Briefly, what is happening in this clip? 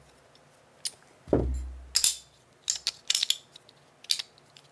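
Stainless steel Battle Master gun-style fidget slider being handled and cocked: sharp metal clicks and clacks in scattered groups.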